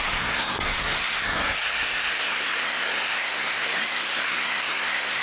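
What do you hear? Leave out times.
Steady rushing water noise, an even hiss with no beat.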